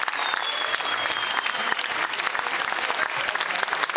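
Concert crowd applauding and cheering, with one long whistle from the audience about half a second in.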